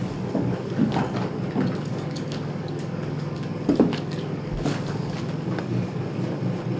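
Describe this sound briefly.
Fake blood flicked from a plastic squeeze bottle onto a T-shirt: a few soft, short splats and squirts.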